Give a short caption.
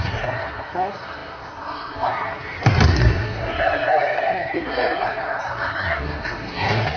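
Dodgeballs striking hard during play in a gym hall: three sharp smacks.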